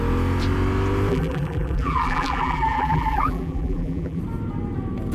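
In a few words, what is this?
motorcycle engine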